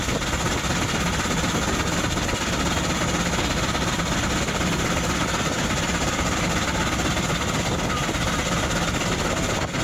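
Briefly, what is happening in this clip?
Antique steam traction engine running steadily under load, driving a generator through a long flat belt: a constant, loud mechanical running noise.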